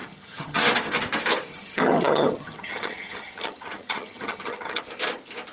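A 3/8-inch bolt and washer being backed out of a freshly collapsed steel rivet nut with a hand tool: irregular metal scraping and clicking, loudest about one and a half seconds in. The washer has gouged into the metal, so the bolt turns stiffly.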